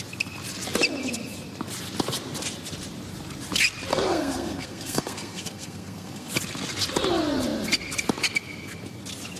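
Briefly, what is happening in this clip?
Tennis rally on a hard court.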